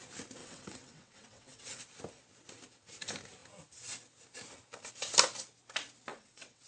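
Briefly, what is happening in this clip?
Cardboard DVD packaging being handled and folded open: irregular rustling, tapping and light clicks.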